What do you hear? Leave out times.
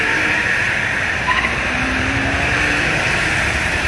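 Steady city background ambience: a constant hiss over a low rumble, with faint sliding tones of distant traffic.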